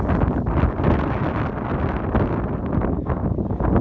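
Wind buffeting the phone's microphone in a steady low rumble.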